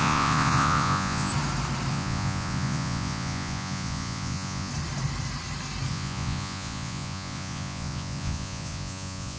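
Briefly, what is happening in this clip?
A car's engine and road noise heard from inside the cabin while driving.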